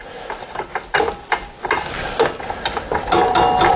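Metallic ratcheting clicks from work at the DeWalt miter saw's blade arbor as the blade is taken off. Irregular clicks at first, settling into a fast steady ratcheting rhythm about three seconds in.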